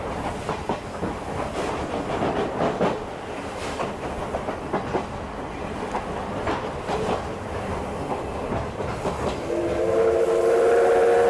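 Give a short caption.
Inside a vintage passenger coach running on jointed track: wheels clattering over the rail joints with irregular knocks and rattles.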